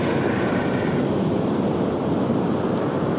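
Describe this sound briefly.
Steady roar of surf washing onto a sandy beach.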